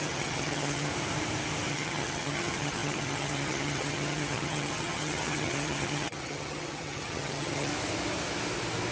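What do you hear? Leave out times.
Steady rushing roar of the Rain Vortex, a large indoor waterfall, falling through the glass dome.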